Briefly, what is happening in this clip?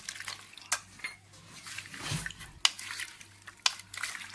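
A spoon stirring sliced potatoes and vegetables in oil and water inside an aluminium pressure-cooker pot: wet sloshing and squelching with sharp knocks of the spoon against the pot.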